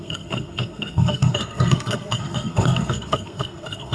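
Small wire whisk beating a wet curd-and-sugar batter in a glass bowl: faint, irregular clicks and taps of metal against glass, with one louder click about three seconds in.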